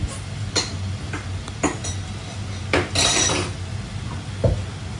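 Scattered light clicks and a brief rustle about three seconds in, as a long-haired Norwegian Forest Cat grapples with a person's hand, over a low steady hum.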